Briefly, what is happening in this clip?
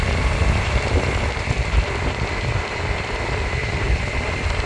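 Electric skateboard rolling along an asphalt path at speed: a continuous low, gusting rumble of wind buffeting the microphone and tyre noise, with a faint steady high whine.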